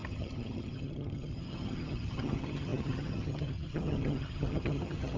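Mountain bike descending dirt singletrack: wind rushing over the microphone and tyres rolling on dirt, with scattered clicks and rattles from the bike over bumps. It grows louder in the second half.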